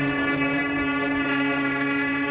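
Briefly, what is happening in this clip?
A live rock band holding one long, distorted chord.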